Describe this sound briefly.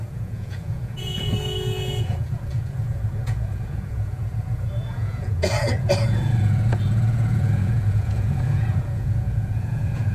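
Steady low background rumble that grows louder.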